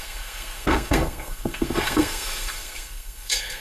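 Handling knocks and clatter as a Sailrite sewing machine is hooked to a hand-held luggage scale and weighed: two sharp knocks about a second in, softer rattles after, and a single click near the end.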